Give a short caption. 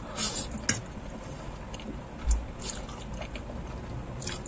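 Close-miked eating sounds: wet chewing, lip smacks and slurps of someone eating noodles.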